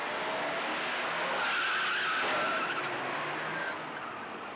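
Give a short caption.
A car driven hard, its tyres skidding and squealing.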